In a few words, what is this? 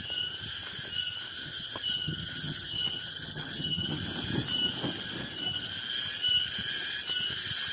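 cicada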